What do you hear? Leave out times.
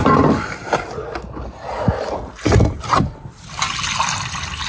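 A run of food-prep sounds: raw beef tripe being shaken and flapped.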